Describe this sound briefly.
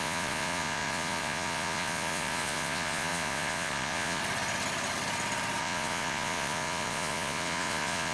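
Small gasoline engine of a homemade band sawmill running steadily, driving the band blade as the saw head cuts through a walnut log.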